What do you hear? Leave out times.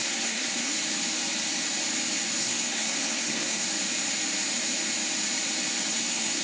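Bee vacuum running steadily, sucking honeybees off the comb, a constant rush of air with a steady high whine from its motor.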